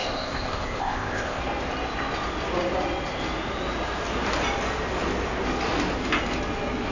Prisma supermarket, Rovaniemi, Finland - From the counters to the car
Short trip from the counters to the car. Zoom H5 with default X/Y module inside the shopping cart.
Lappi, Manner-Suomi, Suomi, 19 June 2020, ~12:00